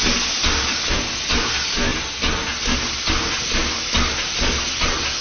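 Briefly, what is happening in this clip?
Steam locomotive letting off a loud, steady hiss of steam over a low rumble.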